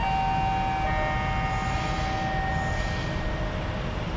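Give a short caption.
Low steady rumble of a train approaching a station platform.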